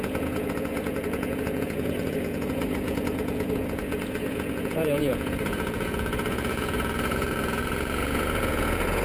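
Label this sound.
paramotor engine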